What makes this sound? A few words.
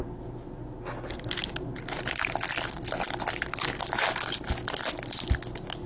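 card wrapper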